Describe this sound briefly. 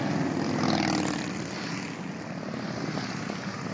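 A column of motorcycles riding past at highway speed, the engine sound swelling as each group goes by and falling back between them.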